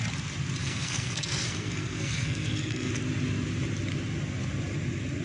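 Steady low rumble, with aluminium foil crinkling and tearing during the first second and a half as hands pull foil-baked fish apart.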